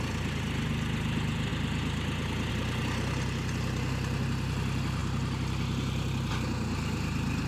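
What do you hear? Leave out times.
Tractor diesel engine running steadily while driving a tractor-mounted earth auger (post-hole digger) that is drilling into the soil.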